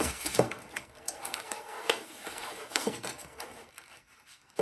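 Plastic wrapping crinkling and rustling against styrofoam packing, with irregular sharp clicks and taps, as hands work a wrapped model locomotive out of its foam box. A few louder crackles stand out about half a second, two seconds and three seconds in.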